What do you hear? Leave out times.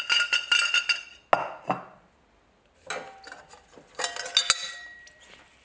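A metal belt buckle clinks and scrapes against the inside of a glass beaker, and the glass rings.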